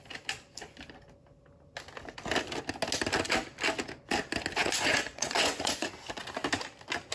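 Foam darts handled against a plastic Nerf blaster clip close up: a quick, irregular run of small plastic clicks and rattles that begins about one and a half seconds in.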